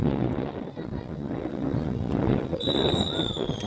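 A referee's whistle blowing one long, steady blast starting near three seconds in, over wind on the microphone and the shouts of young players on the pitch.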